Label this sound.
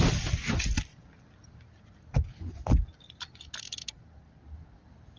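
rustling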